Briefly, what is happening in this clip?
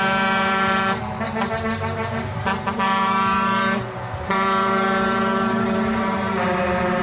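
Truck air horns sounding over passing trucks' diesel engines: a string of short and longer blasts with several notes at once.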